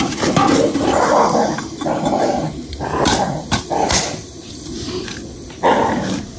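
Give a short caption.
Dogs playing and vocalising, with several sharp metallic clanks as a steaming samovar is handled.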